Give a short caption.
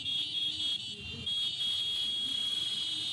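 Motorcycles running together in a slow procession under a loud, steady, shrill high-pitched tone.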